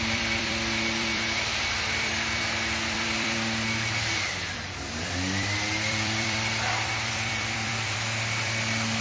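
A motor or engine running steadily with an even hum. Its pitch dips and recovers about four and a half seconds in.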